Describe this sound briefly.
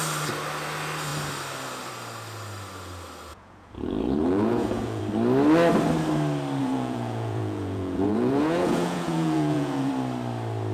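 Ford Mustang 2.3 EcoBoost turbocharged four-cylinder revved over and over through an IPE Innotech valved exhaust.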